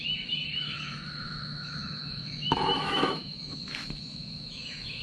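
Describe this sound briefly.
Early-morning outdoor ambience.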